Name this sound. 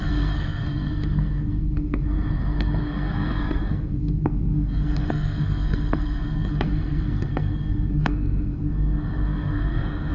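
breathing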